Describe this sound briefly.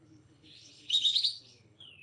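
Sooty-headed bulbul (kapas tembak) singing.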